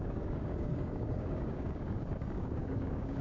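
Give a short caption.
Yamaha R15 V2's single-cylinder engine running steadily while the bike is ridden, heard under heavy wind noise on the microphone.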